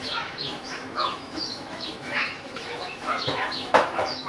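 Rapid high-pitched chirping and squeaking from small animals: many short calls, several a second, each falling in pitch, with a sharp tap about four seconds in.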